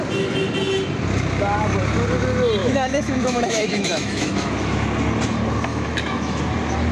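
Road traffic under people's talk: a short horn toot about half a second in, then a steady low vehicle engine rumble from about a second in.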